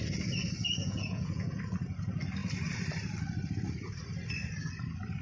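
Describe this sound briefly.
Motorcycles riding past one after another, their small engines running with a fast, even pulsing.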